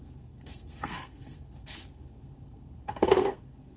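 A small wooden paddle board is picked up off a cutting mat and put down. There are a few light rubs and knocks, and the loudest is a clattering knock a little past three seconds in.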